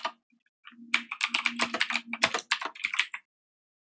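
Typing on a computer keyboard: a quick run of keystrokes that stops shortly before the end.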